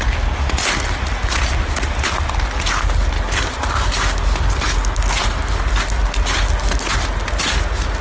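Footsteps crunching on fresh snow at a steady walking pace, about two to three steps a second, over a steady low rumble.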